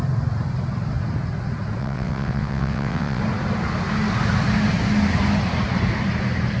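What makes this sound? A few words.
ambient noise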